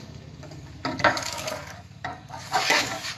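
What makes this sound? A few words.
snake tongs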